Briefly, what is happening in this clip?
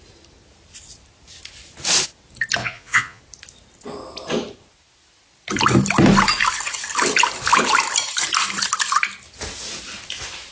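Kitchen food-prep sounds in several short takes: liquid sauces poured and dripping into a bowl of raw shredded pork, wet mixing, and a few sharp knocks of a spoon against a bowl, with quiet gaps between.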